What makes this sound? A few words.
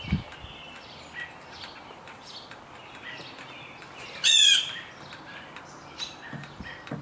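blue jay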